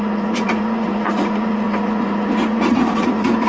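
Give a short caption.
Scattered clicks, knocks and short scrapes of hands working at a stainless steel kitchen sink set in a laminate countertop.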